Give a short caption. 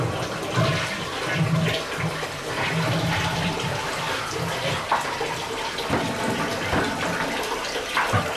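Water running steadily from a bathroom tap and splashing in a tiled room.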